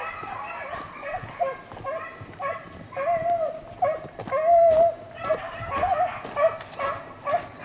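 Beagles baying on a rabbit's trail: a steady run of short yelps and drawn-out bawls from more than one hound, with one long held bawl about halfway through.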